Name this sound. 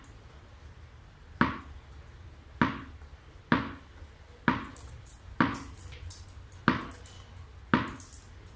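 bouncing ball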